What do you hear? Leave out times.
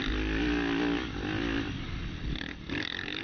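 Yamaha dirt bike engine being ridden hard, its revs climbing and dropping again and again through gear changes and throttle chops. Wind rumbles on the microphone and the bike clatters over bumps.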